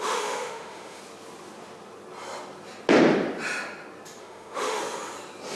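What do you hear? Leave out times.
Repeated kettlebell jerks with an 18 kg kettlebell.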